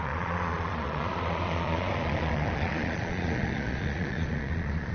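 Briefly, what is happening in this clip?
Freight train approaching from a distance, led by an EMD SD40-2 diesel-electric locomotive.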